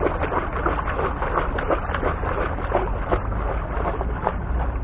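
Shallow water sloshing and splashing around a person's legs as they wade and shift about, many small irregular splashes over a steady low rumble of wind on the microphone.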